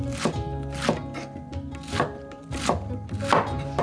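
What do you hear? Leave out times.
Kitchen knife chopping winged beans on a wooden cutting board.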